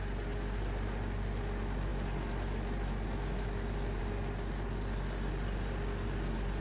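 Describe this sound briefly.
UTB Universal 650 tractor's four-cylinder diesel engine running steadily and loudly while pulling a mounted crop sprayer, heard from the tractor seat.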